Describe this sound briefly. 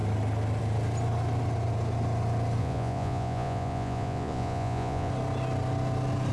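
Polaris side-by-side buggy engine running under way, heard from onboard.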